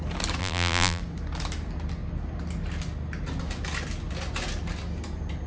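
Light clicks and a brief scraping rustle of small objects being handled, loudest about half a second to half a second in, over a steady low hum.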